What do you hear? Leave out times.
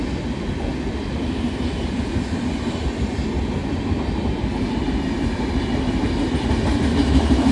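Indian Railways express passenger coaches rolling past on the track.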